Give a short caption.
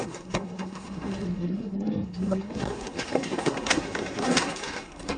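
Toyota 4x4 truck's engine working at low revs, rising and falling as it crawls over rocks, heard from inside the cab. Its tyres and body knock, creak and rattle on the rock.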